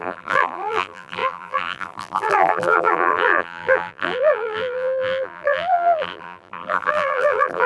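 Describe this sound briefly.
A Staffordshire bull terrier puppy and a German shepherd vocalizing while tugging on a rubber ring toy: a continual run of short, pitched play growls and whines.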